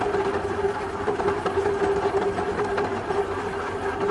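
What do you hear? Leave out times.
Heavy machinery running steadily with a constant whine over a rough mechanical noise, as in a concrete pipe works.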